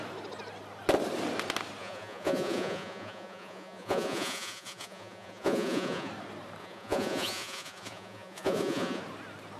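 Aerial firework shells bursting, a sharp bang roughly every second and a half, each followed by a fading crackle and rumble. Near the end two bangs come close together.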